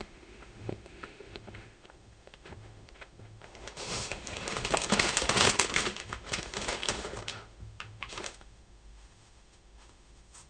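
Plastic bag of marshmallows crinkling as it is handled, rising to a dense burst of crackles in the middle few seconds, with softer rustles before and after.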